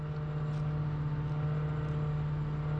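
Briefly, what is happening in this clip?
Bulk-waste truck's engine running steadily, a constant low hum with overtones, with a few light clicks and rattles.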